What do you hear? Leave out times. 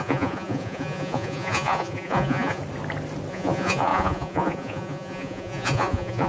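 Metal spoon clinking and scraping against a kadai as fried lentil dumplings (badi) are scooped out of hot mustard oil.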